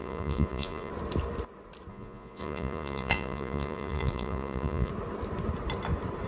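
Metal spoon tapping and scraping against a ceramic plate and toast while spreading baked beans, faint scattered clinks with one sharper clink about three seconds in.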